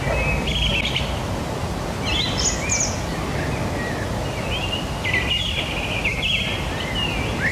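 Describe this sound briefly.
Songbirds singing at dusk.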